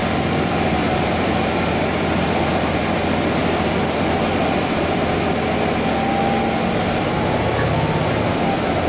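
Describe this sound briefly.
Cabin noise inside a 2011 Orion VII hybrid city bus on the move.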